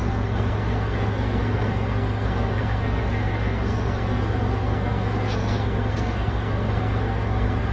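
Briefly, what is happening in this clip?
A steady low hum, unchanging in level, with no speech over it.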